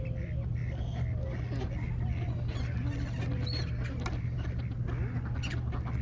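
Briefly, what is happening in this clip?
Ducks and other birds calling: many short, scattered calls over a steady low background rumble.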